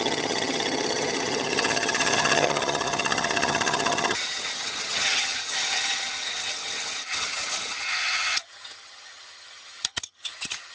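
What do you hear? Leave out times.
Scroll saw running, its blade cutting wood.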